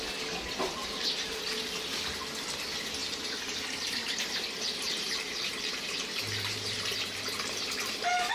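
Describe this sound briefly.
Water pouring steadily into a small garden koi pond from a spout or waterfall, with a faint steady hum underneath.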